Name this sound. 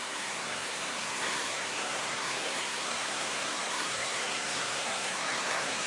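stream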